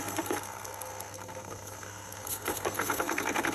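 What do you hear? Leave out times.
Tribute 2.5 cc V4 model steam engine running on steam.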